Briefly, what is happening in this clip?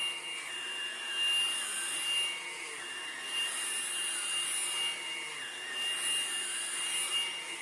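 Hoover Blade+ cordless stick vacuum running on carpet: a steady high motor whine over rushing air.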